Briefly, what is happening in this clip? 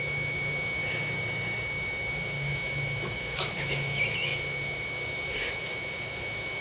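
A cat pawing and swatting at a handheld video camera held up to its face: a few sharp knocks and taps.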